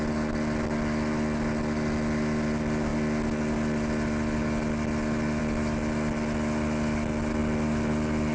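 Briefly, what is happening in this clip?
A 40 hp Yamaha outboard motor running at a steady speed, pulling a rider on a tow line, with an even, unchanging pitch.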